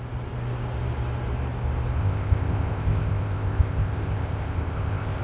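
Steady machine noise: a constant low hum with an even rushing noise over it, not changing or pausing.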